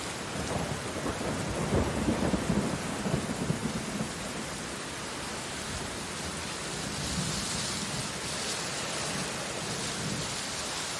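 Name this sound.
thunderstorm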